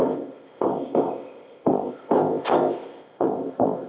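A pen-type stylus tapping against the glass of an interactive whiteboard screen while writing: about nine sharp knocks, each ringing briefly, coming in irregular groups of two or three.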